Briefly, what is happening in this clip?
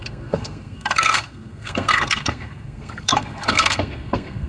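Loose metal tools rattling and clinking inside a removed Kawasaki Ninja 300 stock muffler as it is tipped and shaken, in several irregular bursts.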